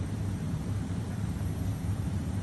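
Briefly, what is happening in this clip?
Steady low mechanical hum and rumble of workshop background noise, even in loudness throughout.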